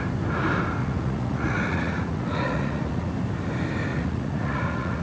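Low wind rumble on the microphone, with short breathy hissing bursts close to it about once a second.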